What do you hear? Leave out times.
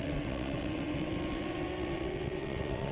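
Sport motorcycle engine at speed on a racetrack, its pitch climbing and falling as the rider accelerates and slows.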